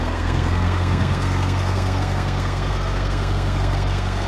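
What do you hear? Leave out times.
International Harvester 574 tractor engine running steadily as the tractor pulls out of the barn and across the yard.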